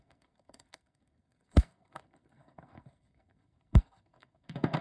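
Cellophane shrink wrap on a cardboard booster box crinkling as hands handle and work it open. Two loud, sharp clicks come about two and four seconds in, and a dense burst of crinkling comes near the end.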